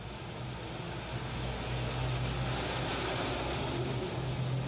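A motor vehicle's engine running, a steady low rumble that grows louder over the first two seconds and then holds.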